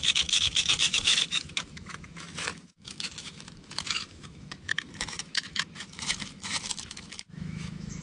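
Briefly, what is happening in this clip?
A small pruning saw blade scraping and digging into dry, crumbly soil around a sapling's roots, in bursts of quick, crunching strokes.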